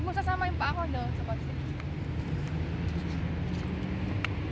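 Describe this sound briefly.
Road traffic: cars passing close by, a steady low engine and tyre rumble.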